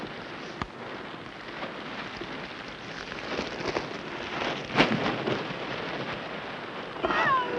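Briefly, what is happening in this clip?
A large plastic sheet being handled and pulled, rustling and crackling continuously.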